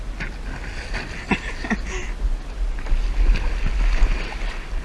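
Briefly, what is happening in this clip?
Kayak paddling on calm water: paddle blades dipping and splashing, with water lapping and dripping around a sit-on-top kayak, over a steady low rumble.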